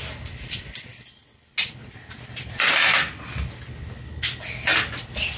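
Clear adhesive tape being pulled off a roll and torn, a short loud rasp about three seconds in, among light clicks and taps of things handled on a tabletop.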